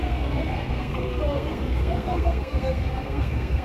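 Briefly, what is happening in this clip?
A passenger boat's engine running with a steady low rumble, under the chatter of many passengers talking at once.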